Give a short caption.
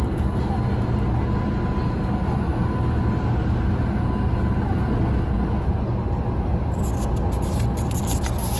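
Steady low rumble inside the cabin of an Odakyu Romancecar limited express train as it runs.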